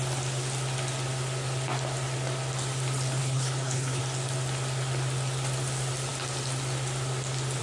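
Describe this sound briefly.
Breadcrumb-coated chicken pieces deep-frying in hot oil: a steady sizzle with fine crackling pops, over a steady low hum.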